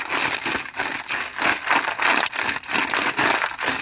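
Clear zip-lock plastic bag crinkling as homemade slime is squeezed and kneaded inside it by hand, a rapid, irregular crackle that keeps going.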